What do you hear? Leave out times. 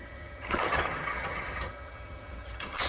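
GoldStar CD drive loading a disc: its tray and spindle mechanism whirs and clicks.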